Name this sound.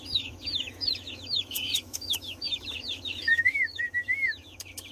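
chick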